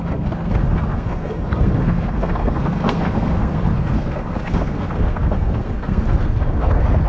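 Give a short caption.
Small motor boat under way: a steady low motor hum, with wind buffeting the microphone.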